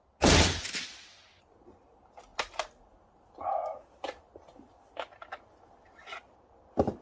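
A single shot from a scoped bolt-action hunting rifle about half a second in, echoing for about a second. It is followed by a series of light metallic clicks and knocks as the rifle is handled on the bench.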